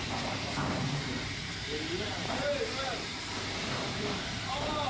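Voices calling out, twice and loudest near the middle and again near the end, over a steady hiss, with one short knock about a second in.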